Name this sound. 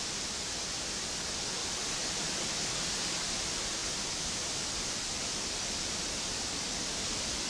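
microphone hiss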